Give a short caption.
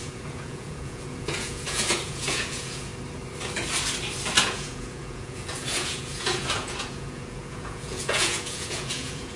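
Playing cards being handled and set onto a card house one at a time.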